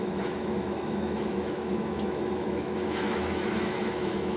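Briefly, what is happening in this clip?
Water in a turtle tank sloshing and trickling in a few short spells, over a steady electrical hum from the tank equipment.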